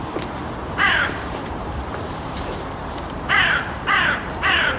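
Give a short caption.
A crow cawing over a quiet open-air background: one caw.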